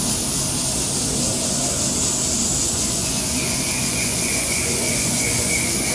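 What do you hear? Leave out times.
Steady outdoor insect drone, high and even.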